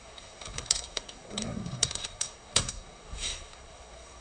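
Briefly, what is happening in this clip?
Typing on a computer keyboard.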